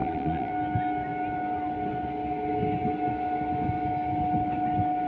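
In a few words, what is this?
train horn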